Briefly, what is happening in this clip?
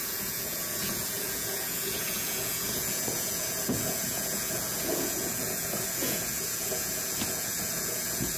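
Kitchen faucet running into a stainless steel sink while dishes are rinsed, a steady stream of water. Several sharp knocks and clinks of dishware against the sink.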